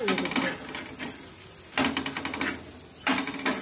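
Flat metal spatula scraping and stirring fried bitter gourd slices across a black iron tava, three strokes about one to two seconds apart.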